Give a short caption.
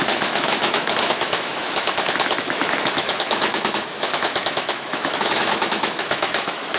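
Massed machine-gun fire: many automatic weapons on a firing line shooting at once in continuous, overlapping bursts.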